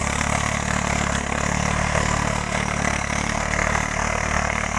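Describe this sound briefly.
Eicher 485 tractor's three-cylinder diesel engine running steadily under load while pulling a tine cultivator through the soil.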